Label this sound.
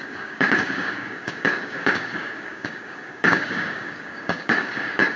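fireworks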